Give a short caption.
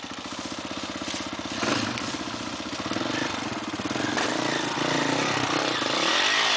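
Enduro dirt bike engine running and revving, growing louder as the bike approaches.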